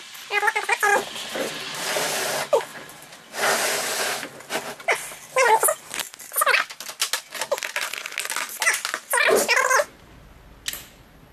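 A cat meowing several times, the loudest call near the end, with stretches of rustling noise between the calls.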